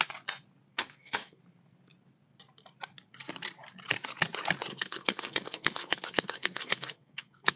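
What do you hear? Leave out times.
Spoons clicking and scraping on plastic plates, with chewing, as two people eat noodles.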